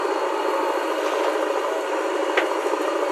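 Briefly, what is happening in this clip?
JCB 3DX backhoe loader's diesel engine running steadily under digging load as the backhoe scoops and dumps soil.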